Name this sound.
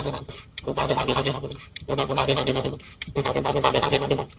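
scratch-off ticket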